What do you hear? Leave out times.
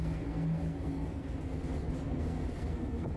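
Interior of an Ikarus 260 city bus with a ZF gearbox under way: the diesel engine runs with a steady drone while the body and fittings rattle.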